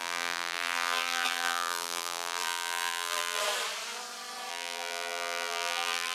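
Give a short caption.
DJI Mini 3 quadcopter's motors and propellers spinning up for take-off.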